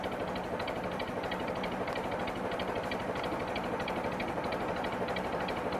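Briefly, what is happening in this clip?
A narrowboat's inboard diesel engine running steadily while the boat cruises, with a fast even beat.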